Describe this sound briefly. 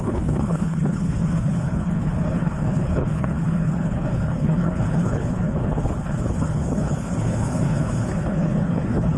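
Steady wind rushing over a bike-mounted action camera's microphone at about 25 mph, mixed with the hum of tyres on the road.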